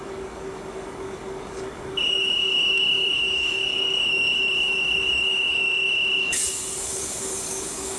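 Recorded sound of a real NS Koploper electric multiple unit standing at a station: a steady hum with a pulsing low tone. About a third of the way in, a loud steady high tone starts, holds for about four seconds, then stops sharply with a short hiss.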